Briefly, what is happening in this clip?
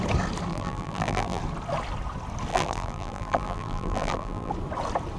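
Steady low rumble of wind and water around a small boat on open water, with scattered light clicks and knocks.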